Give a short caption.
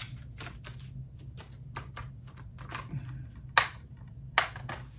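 Plastic 4K Blu-ray case being handled and shut, a run of light clicks and rustles.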